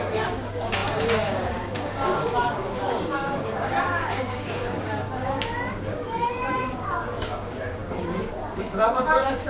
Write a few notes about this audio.
walking down the small streets